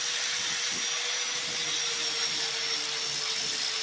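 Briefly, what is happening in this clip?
Angle grinder with an 80-grit flap disc running steadily, its motor whining at one pitch over a gritty hiss as the disc is lightly worked over fiberglass body filler.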